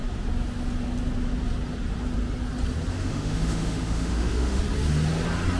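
Street traffic: a motor vehicle's engine running close by, its pitch rising a little in the second half as it speeds up, over a steady low rumble. Tyre hiss builds near the end.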